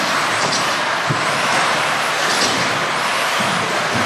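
Electric 2WD modified RC buggies running laps on an indoor track: a steady, dense rush of motor and tyre noise, with short high motor whines a few times as cars pass close by.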